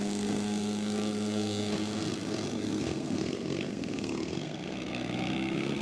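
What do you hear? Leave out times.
Engines and propellers of large-scale radio-controlled model aircraft running on their take-off runs.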